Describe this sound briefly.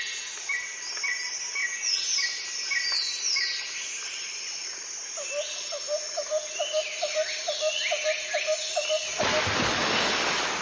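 Birds calling in repeated short chirps over a steady background hiss.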